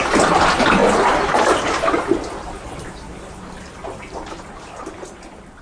Coz-pors, Trégastel, France - Burping Water under a small cave [Coz-pors]
Les vagues font bloupbloup dans une petite cavité sous un rocher.
The waves are glougloubin a small cavity under a rock.
April 2019.
/Zoom h5 internal xy mic